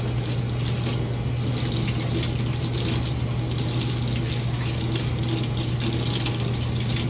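Tap running steadily into a sink while hands are washed under it, with a steady low hum underneath.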